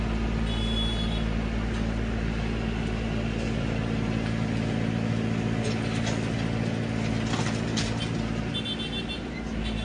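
Excavator's diesel engine running steadily under hydraulic load while it loads a tipper truck, with a few sharp knocks in the second half. A few short high beeps sound about half a second in and again near the end.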